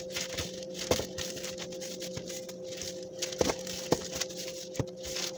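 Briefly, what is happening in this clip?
Gloved hands kneading and shaping Spanish bread dough on a table: crinkling of the plastic gloves and irregular soft taps and thumps of the dough against the surface.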